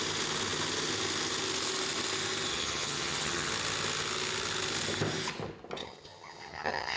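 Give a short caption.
Cordless drill running at full speed, spinning a fidget spinner fitted with long blades while an apple is pushed into them.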